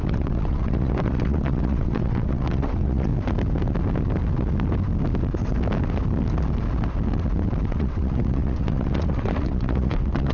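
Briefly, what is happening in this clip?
Wind buffeting the camera microphone on a moving motorcycle, a loud, steady rushing with frequent crackles, over the running engine and road noise of a 150 cc motorcycle.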